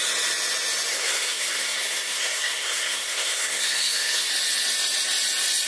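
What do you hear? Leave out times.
Angle grinder running with a P120 sanding disc on a backing pad, sanding a cast aluminium alloy wheel rim: a steady motor whine under the rasp of abrasive on metal.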